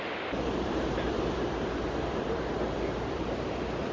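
Ocean surf washing over a rocky shore, a steady rushing hiss, with wind rumbling on the microphone for most of the stretch.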